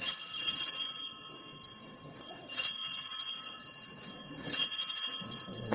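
Altar bells (sanctus bells) struck three times, each a bright, many-toned ring that fades slowly, signalling the elevation of the consecrated host.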